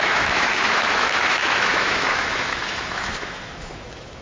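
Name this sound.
applause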